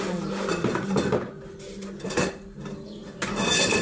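Parts of a flat-packed shoe stand being handled and set down on a tiled floor: several sharp knocks and clinks, then a ringing clatter near the end.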